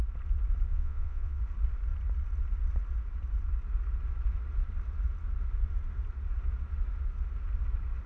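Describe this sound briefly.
Outrider Horizon electric handcycle rolling along a gravel road: a loud, steady low rumble of wind buffeting the microphone and tyres on gravel, with a faint steady whine above it.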